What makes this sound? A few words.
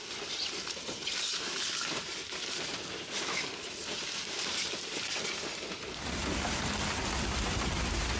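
rain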